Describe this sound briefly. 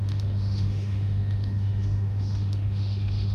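House sparrows chirping in short, scattered bursts over a steady low hum.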